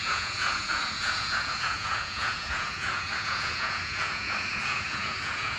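N-scale model train running on the layout: a steady hiss with a quick rhythmic pulsing, about four beats a second.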